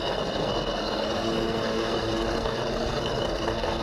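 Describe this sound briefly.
Racing go-kart's small engine, heard close up on board, pulling hard with its pitch rising along the straights and dropping as it slows for the corners, several times over.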